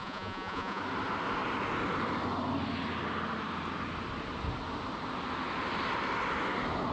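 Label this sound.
engine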